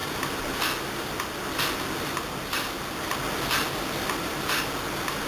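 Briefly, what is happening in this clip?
Milking machine running.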